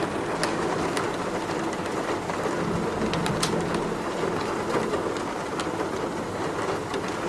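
Heavy thunderstorm downpour: a steady hiss of rain with scattered sharp ticks of drops striking the window glass.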